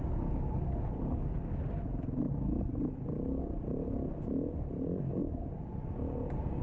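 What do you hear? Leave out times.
Beta RS 500 dual-sport motorcycle's single-cylinder four-stroke engine running under way.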